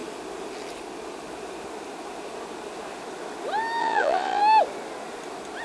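Steady rushing of river rapids, with two high, drawn-out calls from a person's voice about three and a half seconds in, the first falling away at its end and the second rising.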